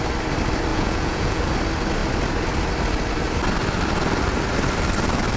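Motorcycle on the move, its engine a faint steady drone under heavy wind noise on the microphone.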